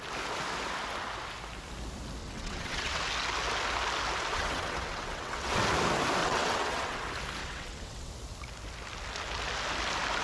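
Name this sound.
waves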